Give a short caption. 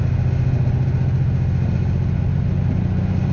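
Diesel engines of a KiHa 85 diesel railcar running under power, heard inside the passenger car as a steady low drone.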